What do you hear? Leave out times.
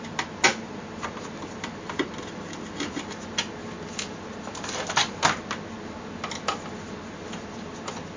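Screws being taken out of the sheet-metal case of a CTVR-4 power supply: scattered small clicks and taps of screwdriver and screws on metal.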